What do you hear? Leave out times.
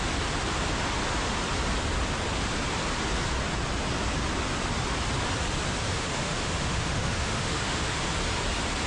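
Steady, loud rush of flowing water from the waterfall or its stream.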